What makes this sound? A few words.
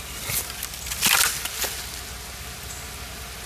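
outdoor ambience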